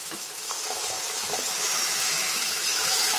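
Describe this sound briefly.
Cooked dal poured from a pressure cooker into a hot kadai of tomato-onion tempering, sizzling.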